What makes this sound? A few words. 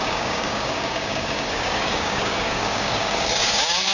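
chainsaw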